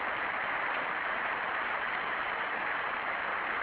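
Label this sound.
applause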